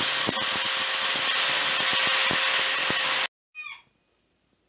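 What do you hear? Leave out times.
Angle grinder spinning up and grinding the teeth of a steel brush-cutter blade to sharpen them: a loud, steady grinding noise over the motor's whine.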